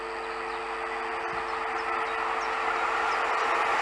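Approaching passenger train, an electric locomotive hauling Corail coaches, its rolling noise growing steadily louder as it nears.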